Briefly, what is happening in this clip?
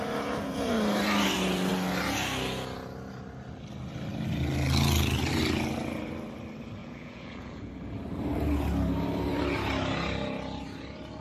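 Ford 302 V8 race cars passing one after another at speed, each engine note swelling up and fading away as it goes by, several times over.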